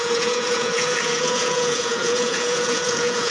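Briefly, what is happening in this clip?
Motor of a push-along cow dung collecting machine running with a steady whine as it is pushed along and picks up dung.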